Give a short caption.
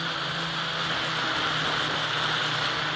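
Motor and propeller of an FPV model aircraft in cruising flight, picked up by the onboard camera.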